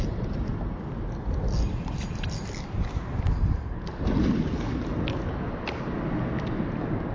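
Steady low rumble of wind and water around a small open fishing boat, with a few light clicks scattered through.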